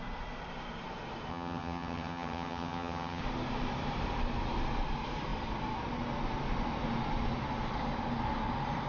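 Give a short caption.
A train running at the station.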